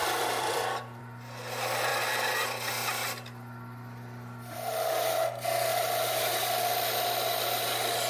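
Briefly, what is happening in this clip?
Wood lathe running with a steady low hum while a hand-held turning tool cuts a spindle of wooden knobs. The rasping cut comes in passes, with several short pauses where only the lathe hum remains.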